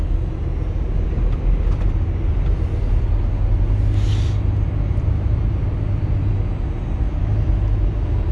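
Truck's diesel engine running at low revs, heard from inside the cab as the truck creeps forward, with one short hiss about halfway through.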